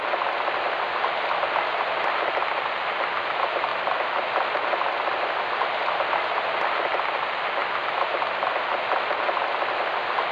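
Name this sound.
rain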